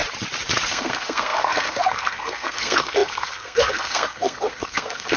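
Shallow water trickling and sloshing, with many sharp clicks and short rising-and-falling chirps.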